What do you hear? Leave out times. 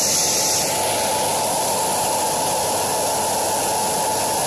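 Airliner jet engine running steadily at idle during a ground run to check a newly replaced integrated drive generator. It is loud and even throughout.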